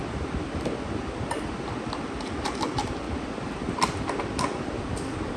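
Scattered light clicks and taps of red parallel bar clamps being handled and screwed down on a glued-up wood panel, over a steady low background hum.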